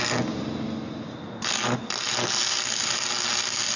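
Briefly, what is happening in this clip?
Electric arc welding on the steel loader arm.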